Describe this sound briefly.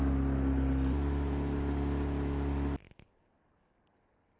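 Mercury tiller outboard motor running steadily at speed, pushing the boat.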